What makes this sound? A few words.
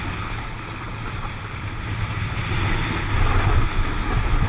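snowboard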